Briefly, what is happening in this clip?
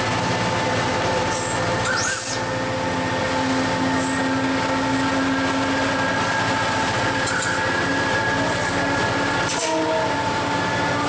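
Cab sound of an EMD GT36HCW two-stroke diesel locomotive running under power as the train accelerates from low speed. Its steady engine note mixes with wheel and rail noise, broken by a few short knocks.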